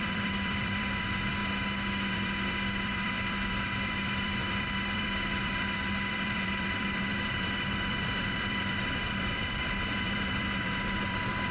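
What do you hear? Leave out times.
Helicopter running steadily while taxiing, heard from inside the cockpit: a constant whine of several high steady tones over a low drone.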